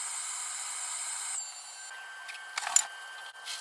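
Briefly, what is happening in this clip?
Electric power tools running.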